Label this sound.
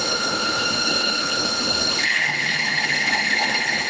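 CNC lathe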